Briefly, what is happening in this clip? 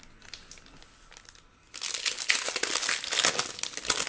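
Foil trading-card pack wrappers being torn open and crinkled by hand.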